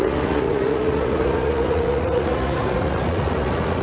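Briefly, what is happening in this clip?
Sportsman stock car racing engine at full race pace, heard onboard.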